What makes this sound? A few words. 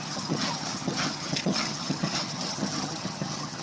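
horse hooves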